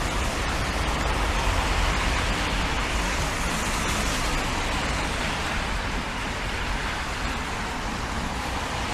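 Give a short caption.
Steady hiss of a rainy city street.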